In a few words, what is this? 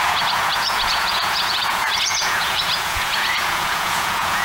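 bird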